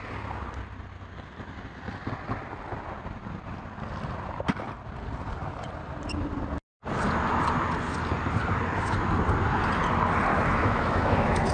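Road traffic passing on the wet road beside the bridge: a steady tyre-and-engine rush that builds gradually, cuts out suddenly for an instant about halfway through, and comes back louder, with a few light clicks over it.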